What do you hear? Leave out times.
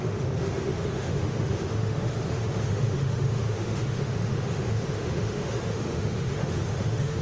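Freight train of tank wagons rolling past at close range: a loud, steady noise of steel wheels running on the rails.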